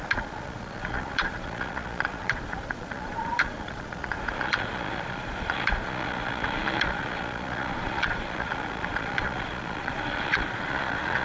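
Roller-ski pole tips striking the asphalt in a steady rhythm, one sharp click about every second, over the continuous rolling noise of the ski wheels on the road.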